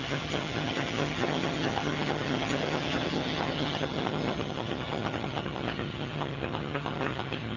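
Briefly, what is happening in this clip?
Steam locomotive K160, a Victorian Railways K-class 2-8-0, and its passenger carriages passing close by.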